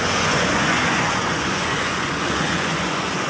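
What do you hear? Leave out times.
Steady outdoor engine drone with a low hum, mixed with traffic-like noise, as cargo barges motor along the canal below; no single sound stands out.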